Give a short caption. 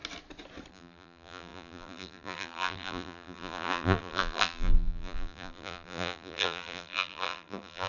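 Cardboard box being opened and unpacked by hand: flaps tearing and scraping, and crumpled packing paper crinkling, with many small clicks and rustles.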